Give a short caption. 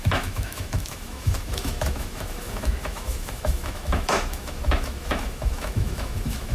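Soft taps, pats and scattered clicks of hands pressing and stretching a thin sheet of dough on a silicone pastry mat.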